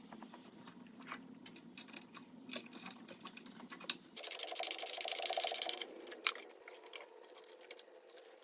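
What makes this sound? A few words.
ratchet wrench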